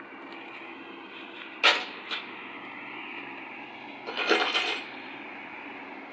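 Metal clanking over a steady engine idle: one sharp, loud clank about one and a half seconds in, a lighter one just after, and a rattling clatter of metal near the middle.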